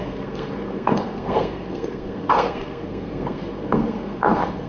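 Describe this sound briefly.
Wooden spoon tapping and scraping against a non-stick frying pan while stirring chicken in a cream sauce.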